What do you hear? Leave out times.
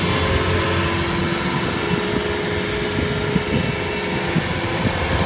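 Kubota combine harvester's diesel engine running steadily under working load.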